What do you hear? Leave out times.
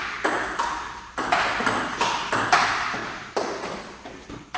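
Table tennis rally: the plastic ball clicking in quick succession off the table and the bats, one faced with antispin rubber.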